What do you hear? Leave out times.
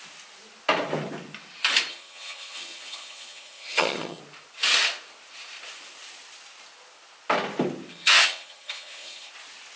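A manure fork scooping and tossing wood-shaving bedding while a horse stall is mucked out.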